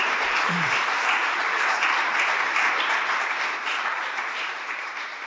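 Audience applauding, a dense crackle of many hands clapping that dies away over the last couple of seconds.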